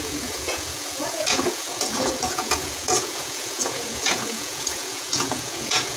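Cabbage pakodas deep-frying in hot oil in a metal kadai: a steady sizzle, with a ladle stirring them. Sharp clicks come through it now and then, the loudest about five and a half seconds in.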